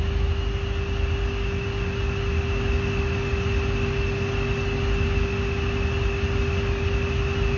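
Supercharged C7 Corvette's LT1 V8, fitted with a V7 YSI centrifugal supercharger, idling steadily: a deep, even rumble with a steady hum and a thin high whine held at one pitch.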